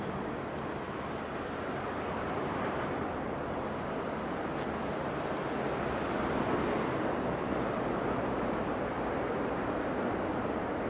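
Steady rush of road traffic from cars passing on a multi-lane street below, swelling slightly midway.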